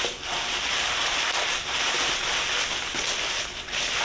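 Plastic bubble wrap crinkling and rustling as it is handled and unwrapped, a steady run of small crackles with a few louder swells.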